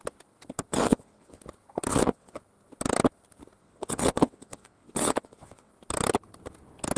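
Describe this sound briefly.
Hammer striking a stitching chisel to punch stitching holes through sheath leather.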